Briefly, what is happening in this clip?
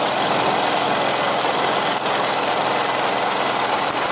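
Hirth F33 single-cylinder two-stroke engine of a MiniMax ultralight idling steadily on the ground.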